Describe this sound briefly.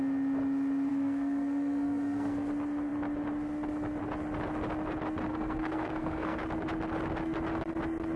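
Bass boat outboard motor running at speed with a steady drone.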